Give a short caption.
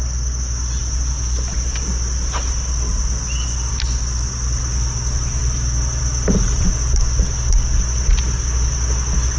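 Steady high-pitched insect buzzing over a low rumble, broken by a few sharp knocks.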